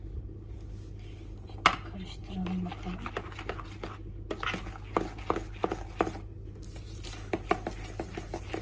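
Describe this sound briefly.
A utensil stirring flour into poğaça dough in a bowl.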